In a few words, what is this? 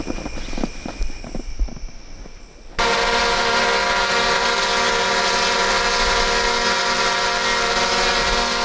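insects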